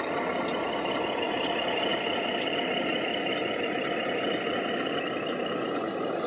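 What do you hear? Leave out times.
Radio-controlled 1/14-scale Mercedes 2638 log truck driving, giving a continuous truck-like engine and drivetrain sound. The pitch rises and falls a few times with the throttle.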